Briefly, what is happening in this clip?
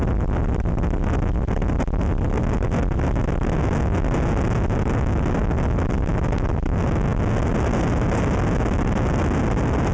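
Wind blasting a handheld camera's microphone on a moving motorcycle, with the motorcycle's engine and tyres on gravel underneath.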